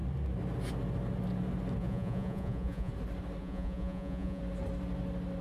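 Train running along the track, heard from the front of the train: a steady engine hum with a brief sharp click about half a second in.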